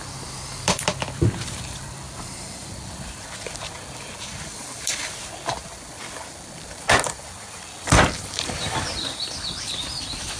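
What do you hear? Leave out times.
Scattered sharp clicks and knocks, about a dozen spread out, from a card-break briefcase and the box inside it being handled and opened.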